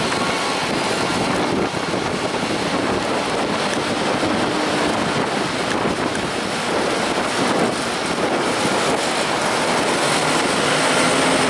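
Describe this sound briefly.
Tractor engines running steadily while a tipping trailer unloads grass silage, its body raised on the hydraulic ram.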